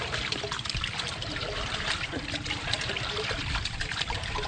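Hands sloshing pieces of raw meat around in a large aluminium pot of water to wash them, with many small irregular splashes and trickles.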